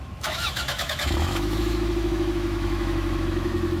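1993 Toyota MR2 Turbo's 3S-GTE turbocharged four-cylinder on the stock exhaust, cranking on the starter, catching about a second in, and settling into a steady idle.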